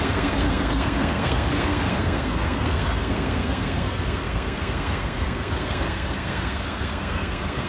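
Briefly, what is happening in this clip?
Long freight train of enclosed autorack cars rolling past.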